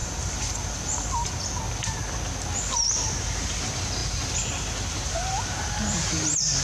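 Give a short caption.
Scattered short, high-pitched animal chirps and squeaks over a faint outdoor background.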